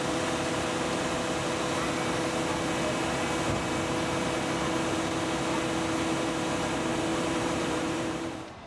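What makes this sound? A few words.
crane engine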